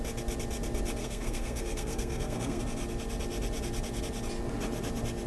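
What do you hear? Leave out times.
Colored pencil shading on paper.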